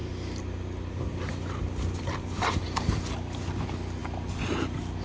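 A Saint Bernard moving through deep snow: irregular crunching steps and snuffles as it pushes its nose into the snow, starting about one and a half seconds in, over a steady low hum.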